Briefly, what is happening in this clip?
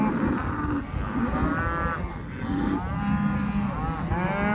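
A herd of cattle mooing and bawling, many calls overlapping.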